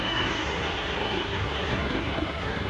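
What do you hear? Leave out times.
Jet engines of an Air Canada Airbus A330 as it rolls along the runway: a loud, steady engine noise with a low hum underneath.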